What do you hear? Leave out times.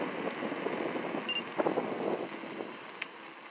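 Bafang M600 e-bike mid-drive motor whining under power as the rear tyre is spun in a burnout.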